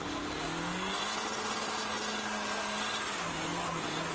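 Volvo 240 doing a burnout: the engine is held at high revs, stepping up and dropping back a little a couple of times, while the spinning rear tyres hiss and squeal on the asphalt.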